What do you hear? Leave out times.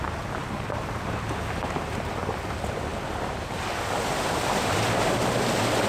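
Off-road SUV engine running at low revs, the pitch rising and falling, while the tyres splash through water and knock over rocks.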